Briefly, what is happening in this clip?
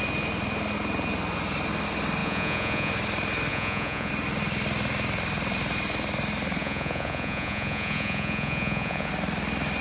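Military helicopter running steadily, its turbine engines giving a high whine over the rotor noise.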